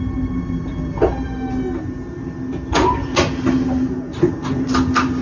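Inside an electric regional train's driver's cab: a steady electrical hum, with a handful of sharp clicks and knocks spread over a few seconds.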